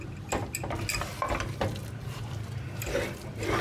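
Wooden spatula stirring black rice and jaggery in an aluminium pressure-cooker pot, scraping through the grains with scattered sharp knocks against the pot's side.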